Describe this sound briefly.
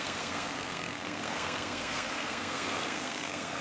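A field of quarter midget race cars with small 160 cc single-cylinder engines running at racing speed around a small oval, making a steady, continuous buzzing drone.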